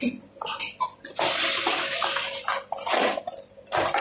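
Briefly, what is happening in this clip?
Cardboard box being handled and opened.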